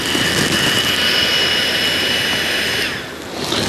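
Therm-a-Rest NeoAir Micropump, a small battery-powered fan pump, running with a steady high whir and switching off about three seconds in.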